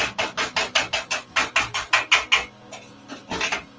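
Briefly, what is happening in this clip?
Chipping hammer rapidly striking a steel stick weld, knocking off the slag.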